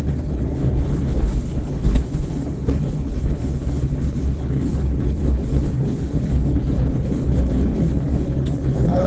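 Steady engine and road rumble inside the cabin of a Suzuki Karimun Kotak while it is being driven.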